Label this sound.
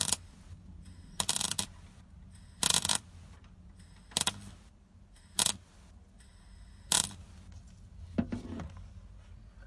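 MIG welder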